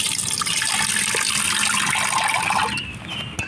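A knife blow cracks a coconut shell with a single knock, then the coconut water pours and splashes out of the split nut into a metal pot for about three seconds before tapering off.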